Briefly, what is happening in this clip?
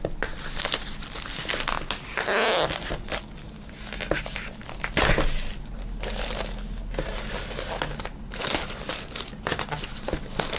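Plastic shrink wrap on a vinyl LP sleeve being slit with a knife blade and pulled apart.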